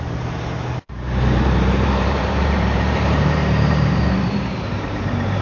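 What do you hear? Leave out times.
Big diesel trucks, including Peterbilt semis, drive past one after another with their engines pulling and stepping up in pitch as they shift gears.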